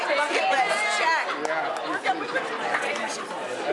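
Overlapping chatter of a roomful of people, several voices talking over one another.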